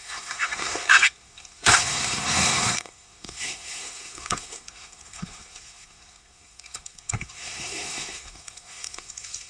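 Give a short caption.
Irregular small crackles, snaps and rustling as a campfire is being lit.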